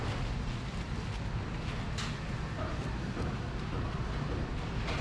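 Large kitchen knife cutting into a pineapple, several short crisp strokes of the blade through the flesh and rind, over a steady low background rumble.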